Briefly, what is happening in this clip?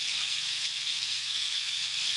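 Rainforest insect chorus: a steady, dense, high-pitched buzzing that does not let up, with a few faint short bird calls now and then.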